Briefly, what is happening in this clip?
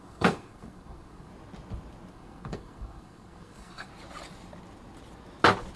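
Cardboard trading-card hobby box being opened and its cards handled: a few separate sharp taps and knocks over a quiet background.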